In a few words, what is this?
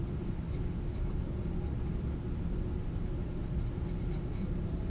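pencil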